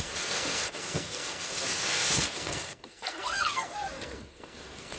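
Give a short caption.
Down sleeping bag being handled and spread out.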